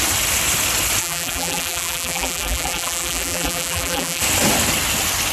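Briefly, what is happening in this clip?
Chicken and ginger sizzling in a wok with a steady hiss.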